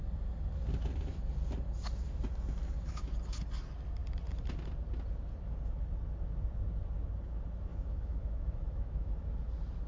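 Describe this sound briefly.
Deutsche Bahn ICE 1 electric high-speed train running, heard from inside the carriage.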